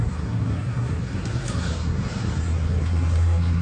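A low, steady motor-like rumble, growing louder in the second half.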